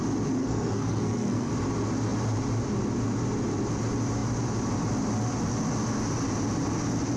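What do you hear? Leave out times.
Steady, loud cockpit noise of an A-10C Thunderbolt II's twin TF34 turbofans and rushing air, with a steady high whine and a low hum.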